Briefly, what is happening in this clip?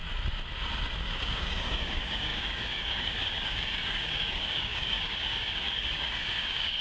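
Class 390 Pendolino electric train running through the station at speed.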